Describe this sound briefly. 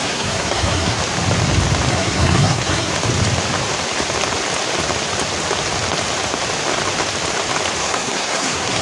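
Heavy rain falling steadily on a river and the leaves around it, a dense even hiss.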